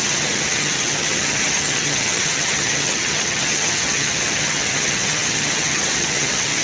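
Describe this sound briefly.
Steady running water of a creek, with a constant high-pitched hiss over it.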